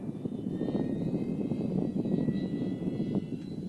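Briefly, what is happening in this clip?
Electric Parkzone P-47 RC warbird's motor and propeller whining as it flies by.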